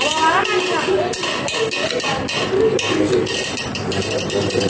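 A Beyblade spinning top spinning inside a stainless steel plate, its edge scraping and rattling against the metal in a fast, continuous clatter.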